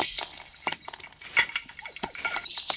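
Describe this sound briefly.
Bird-like chirping in long bouts of rapid, high trills, part of a sonified soundscape driven by the dancers' movements, with sharp clicks scattered throughout.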